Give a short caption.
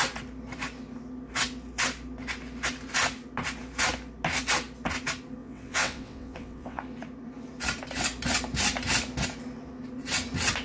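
Raw potato being grated by hand on a metal grater.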